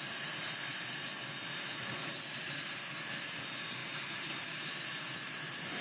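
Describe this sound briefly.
Learjet 25's General Electric CJ610 turbojet running steadily on the ground, a loud even rush of jet noise with a steady high-pitched whine over it.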